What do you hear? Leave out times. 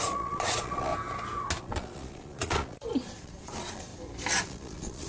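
Knife chopping a bell pepper on a plastic cutting board: scattered knocks of the blade on the board.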